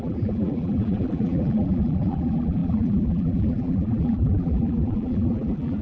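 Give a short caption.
Steady low drone of a boat engine.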